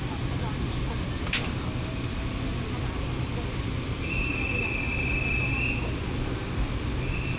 臺中火車站, Taichung City, Taiwan - In the station platform
In the station platform